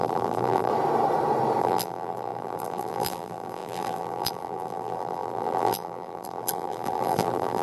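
A steel hammer striking red-hot spring steel on an anvil: a handful of sharp single blows spaced irregularly over a second or so apart, over a steady rushing noise.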